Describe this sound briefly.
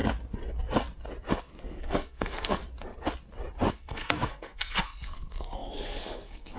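Crushed ice being chewed close to a clip-on microphone: a continuous run of crisp, rapid cracks.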